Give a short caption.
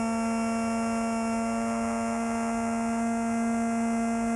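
Electric motor and pusher propeller of a Bixler RC foam plane heard from onboard.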